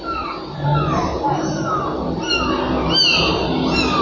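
Kittens mewing: a string of short, high, falling mews, a few to a second, with a louder, higher mew about three seconds in.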